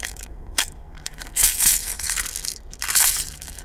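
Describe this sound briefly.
Silver Beretta M92FS airsoft BB pistol firing single shots.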